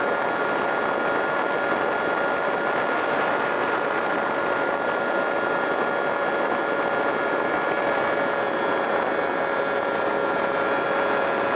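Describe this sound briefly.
Skywalker RC plane's 910kv brushless electric motor and propeller in flight, heard through its onboard camera: a steady whine over a rush of wind noise, holding one pitch throughout.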